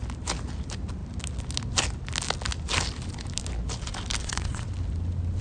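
Floam slime packed with foam beads crunching and popping as it is squeezed and kneaded by hand: a rapid, irregular run of sharp crackles that cuts off suddenly near the end.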